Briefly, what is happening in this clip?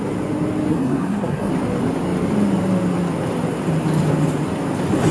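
Isuzu Erga Mio city bus's diesel engine heard from inside the bus as it pulls away.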